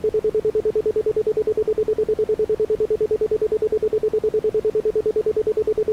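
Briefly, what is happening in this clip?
Isochronic tone for brainwave entrainment: a steady 432 Hz pure tone pulsed on and off in a fast, even rhythm, with nothing else behind it.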